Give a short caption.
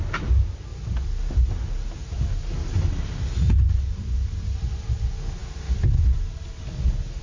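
Microphone handling noise and movement on a church stage: irregular low thuds and bumps with scattered light clicks and knocks, over a faint steady hum.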